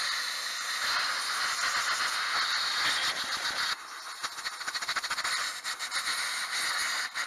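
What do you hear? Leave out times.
Compressed-air blow gun blasting into the air-filter and carburettor housing of a Stihl FS 56 brush cutter, blowing out the dirt that had clogged it. It starts with a handful of short blasts.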